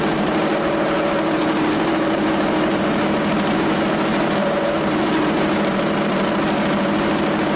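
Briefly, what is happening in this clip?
John Deere 770 compact tractor's three-cylinder diesel engine running at a steady speed as the tractor drives along, heard close up from its hood.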